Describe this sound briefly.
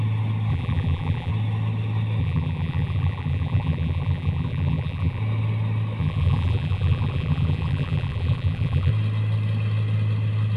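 New Holland 1545 combine harvester running steadily while cutting rice.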